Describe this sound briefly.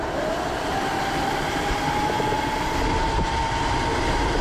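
Whine of a converted Razor MX400 mini bike's 48-volt, 2 kW electric motor under way.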